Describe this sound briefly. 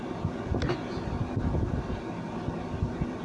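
Pencil sketching on paper: soft, irregular low taps and scrapes of the strokes over a steady background hum.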